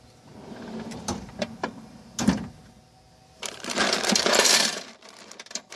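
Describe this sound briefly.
Steel drawers of a Snap-on KRL1003 roll-cab toolbox being slid open and shut on their runners. There are sharp metal clunks and knocks as drawers close and their contents shift, with two longer sliding rushes.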